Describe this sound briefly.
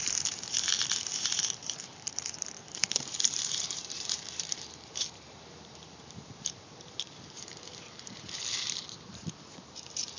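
Plastic airsoft BBs poured from a plastic bottle into a spring pistol's magazine: three bursts of fine, high rattling and clicking, with scattered single clicks between.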